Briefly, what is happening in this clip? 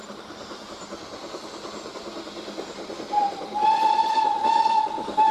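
Steam locomotive approaching, its running noise growing steadily louder.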